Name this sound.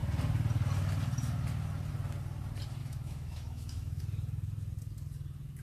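engine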